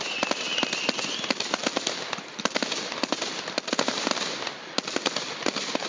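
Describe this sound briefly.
Fireworks display.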